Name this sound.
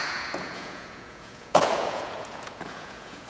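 jai alai ball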